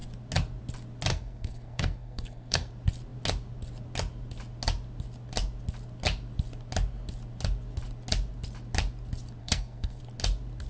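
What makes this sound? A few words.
clicking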